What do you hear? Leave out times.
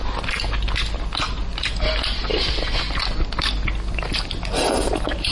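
Close-miked chewing of soft braised pork belly.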